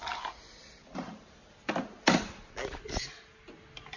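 A handful of separate knocks and clicks from plastic appliances and a power cord being handled as a bread maker is plugged in, the loudest a little after two seconds in.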